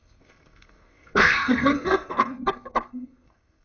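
A person bursting out laughing: one loud outburst followed by several short sharp bursts of laughter over about a second and a half.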